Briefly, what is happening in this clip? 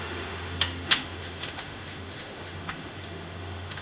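Scattered metallic clinks and rattles of hand tools on the motorcycle's engine parts.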